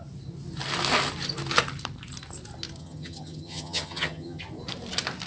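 Close-up rustling and crackling with many sharp clicks, from the phone being moved and rubbed as it is carried over earthquake rubble. A brief high call, falling slightly in pitch, sounds at the very start.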